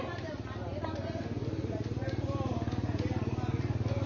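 Several people talking and calling out over a steady low engine drone with a rapid even throb.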